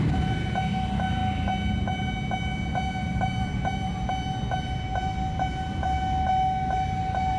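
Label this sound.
level crossing bell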